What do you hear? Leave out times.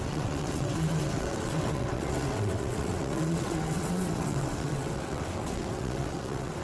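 Handle-It MR3000 mobile robot stretch wrapper running its automatic wrap cycle, its motors humming steadily as it drives around a pallet.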